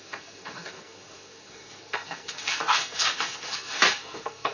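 Kitchen items being handled on a worktop: a few light knocks, then a busier run of sharp clattering knocks from about two and a half seconds in.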